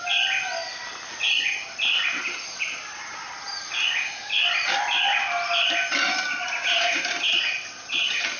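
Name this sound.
birds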